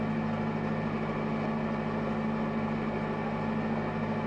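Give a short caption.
Tractor engine running steadily under load while pulling a Kuhn GA 13131 four-rotor rake.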